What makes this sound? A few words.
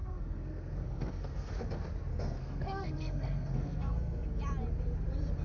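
4x4 vehicle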